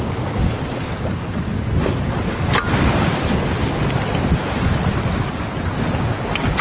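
Wind buffeting the microphone over the wash of the sea along a sailboat underway. One sharp click comes a little under three seconds in, and a few small clicks near the end.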